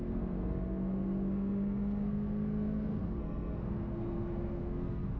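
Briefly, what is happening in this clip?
Volkswagen Golf 7 GTI TCR's 2.0-litre turbocharged four-cylinder engine heard from inside the cabin over constant road and tyre noise. The engine holds a fairly steady low note while the car brakes for a slow corner.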